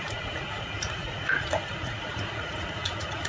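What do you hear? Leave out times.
Wooden spoon stirring milk into melted butter in a saucepan for a béchamel, with scattered light taps of the spoon against the pan over a steady low hiss.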